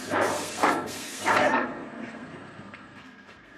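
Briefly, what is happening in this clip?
Airless paint sprayer gun spraying skirting-board woodwork: a loud hiss of atomised paint that rises and falls in pulses.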